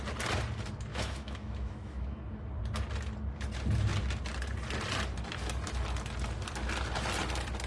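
Plastic bag of walnuts crinkling in three spells of handling, with a soft thump about halfway through.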